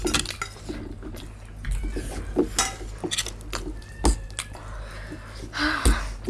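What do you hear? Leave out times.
A fork clinking and scraping against stainless steel plates in irregular taps, with close-up sounds of noodles being mixed by hand and eaten.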